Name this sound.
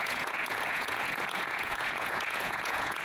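applause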